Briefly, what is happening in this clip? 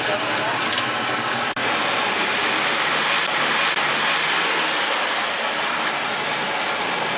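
Metal clinks and knocks from a wire-mesh noodle strainer being shaken and tapped over the bowls, in two short clusters.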